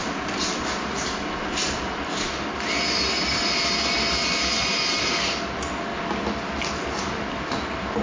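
Small tools and parts clicking on a workbench, then a steady electric whir for about three seconds, and a single sharp click near the end.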